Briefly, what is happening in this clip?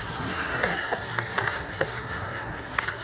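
Steady wind and sea noise around a small open boat, with faint scattered clicks as fishing line and tackle are handled.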